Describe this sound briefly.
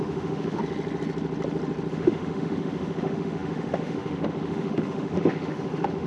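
Steady low engine hum, like a motor idling, with a few scattered light clicks and knocks.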